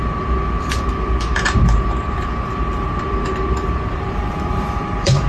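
A few light clicks and taps from handling a plastic sunscreen tube, the sharpest about five seconds in, over a faint steady hum.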